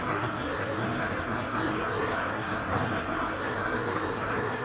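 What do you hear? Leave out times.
Steady running noise of a Kamioka Railway diesel railcar, heard inside the cabin while it is under way.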